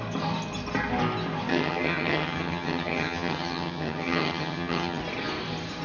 København K, København, Danemark - From here to ear
From Here to Ear, an installation by Celeste Boursier-Mougenot in Copenhagen Contemporary, recorded with Zoom H6
15 December 2016, ~12:00